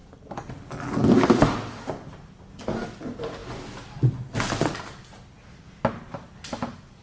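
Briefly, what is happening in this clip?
Hands unpacking a cardboard shipping box: plastic packing straps are pulled off it.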